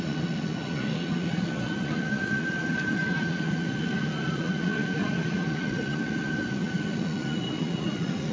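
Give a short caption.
Airliner cabin noise on approach to landing.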